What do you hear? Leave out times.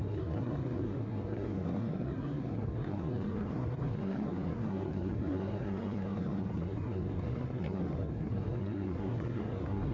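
Steady, loud low drone with several held low tones over a rushing haze, engine-like, unchanged throughout.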